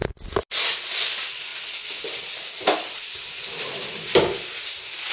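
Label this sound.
frying steak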